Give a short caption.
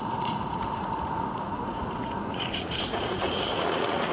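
Merlin Locomotive Works 'Major' 0-6-0 garden-railway steam locomotive.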